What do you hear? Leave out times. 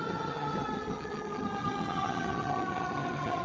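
Fire engine's diesel engine running as it pulls out.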